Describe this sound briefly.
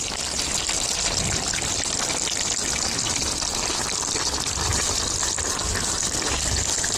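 Aloo methi chicken curry simmering in a pan, a steady bubbling sizzle with a few louder pops.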